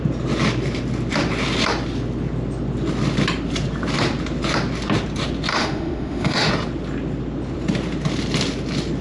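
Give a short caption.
Irregular crisp clicks and crackles from hands handling chopped onion pieces in a ceramic bowl.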